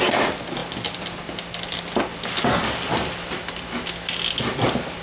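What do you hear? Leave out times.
Scattered clicks, taps and light rattles of hand tools and a plastic plug being handled while an electrical plug is fitted onto a cord.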